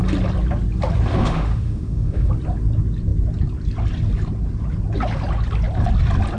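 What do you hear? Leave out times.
Water lapping and slapping in irregular splashes against the hull of a small drifting boat, over a steady low rumble.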